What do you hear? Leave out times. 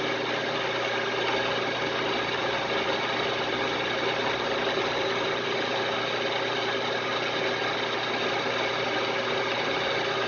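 Milling machine running steadily.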